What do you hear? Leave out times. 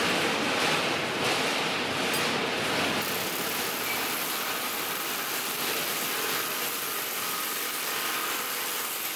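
Workshop noise in a generator assembly plant: a steady din with scattered knocks and clatter.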